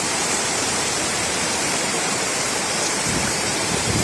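Muddy floodwater rushing steadily through a breach in an earthen embankment, churning white water from a river in spate breaking through the broken levee.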